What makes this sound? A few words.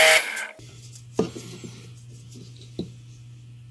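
drill press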